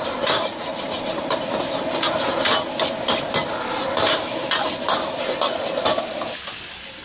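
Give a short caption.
Noodles stir-fried in a wok. A metal ladle scrapes and knocks against the wok over and over as the food sizzles steadily.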